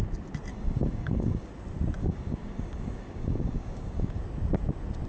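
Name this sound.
wind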